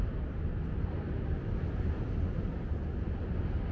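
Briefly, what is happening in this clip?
Steady low rumble of outdoor city background noise, even throughout with no distinct events.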